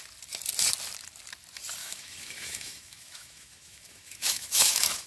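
Dry leaf litter rustling and crackling as a gloved hand picks mushrooms from the forest floor, with a louder burst of crunching near the end.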